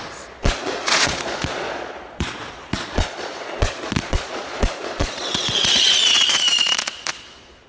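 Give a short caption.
Two Raccoon 200-gram consumer firework cakes, Outrageous and Monkey Business, firing at the same time: a quick run of shots that burst with sharp bangs and crackle.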